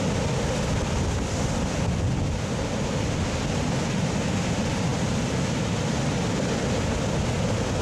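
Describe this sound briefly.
Storm surf on the Black Sea: large waves breaking and foaming one after another, a continuous rush of water noise with wind.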